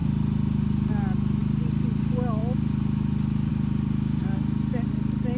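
A Predator 3,000/3,500-watt inverter generator running at a steady, even speed.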